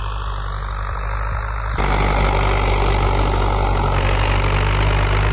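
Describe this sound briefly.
Tractor engine running steadily as it pulls a disc harrow through ploughed soil.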